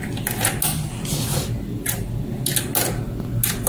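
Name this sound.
screw removal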